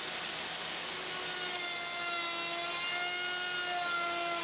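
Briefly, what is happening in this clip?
Festool OF2200 plunge router running flat out while its bit cuts a wide, deep groove in wood.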